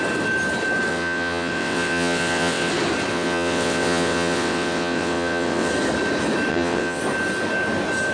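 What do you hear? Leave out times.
Freight train cars rolling past at track side: a steady rumble and clatter of wheels on the rails, with a steady high-pitched tone running under it throughout.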